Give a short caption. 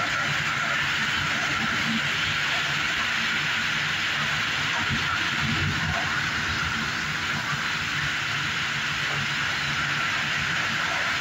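Steady hiss of heavy, wind-driven rain.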